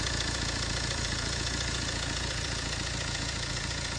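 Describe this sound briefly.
Fiat 1.3 Multijet four-cylinder turbodiesel idling with a steady timing-chain noise.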